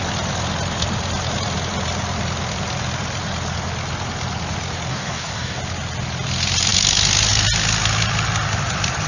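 Nine-cylinder Le Rhône 80 hp rotary engine of a Fokker Dr.I triplane running at low power while taxiing, a steady drone. About six and a half seconds in, a loud rushing hiss swells for a second or so and fades.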